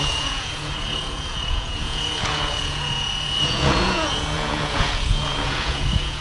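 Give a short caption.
FlyWing FW450 V3 electric RC helicopter flying pirouette flips: a steady high whine from its motor and rotor, with a swooshing rise and fall of the blades several times as it flips.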